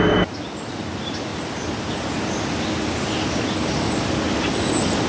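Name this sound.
ambience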